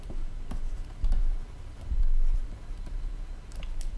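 Stylus tapping and clicking on a tablet while handwriting: irregular sharp clicks, with a few dull low bumps about a second and two seconds in.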